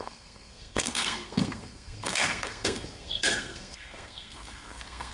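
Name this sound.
scrap metal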